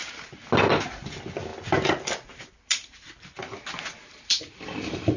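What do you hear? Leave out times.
Split logs and kindling knocking and clattering as they are stacked crosswise in a Romotop fireplace-stove's firebox.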